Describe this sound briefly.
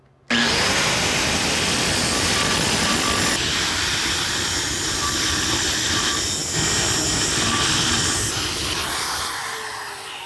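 Scattered light clicks and knocks.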